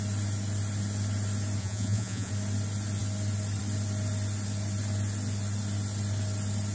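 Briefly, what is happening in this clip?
Laguna Smart Shop II CNC router's equipment running with a steady low electrical hum.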